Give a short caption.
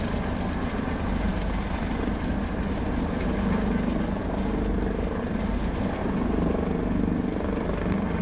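Helicopter hovering and descending to land on a helideck, its rotor and engine noise loud and steady throughout.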